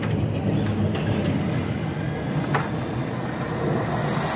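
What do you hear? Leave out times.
Brushed 540 electric motor of an HSP Flying Fish RC touring car whining up in pitch several times as it accelerates on a flat-out speed run, over tyre and drivetrain noise on rough asphalt.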